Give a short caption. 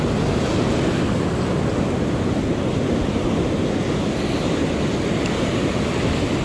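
Ocean surf breaking and washing around the shallows in a steady rushing wash, with wind on the microphone.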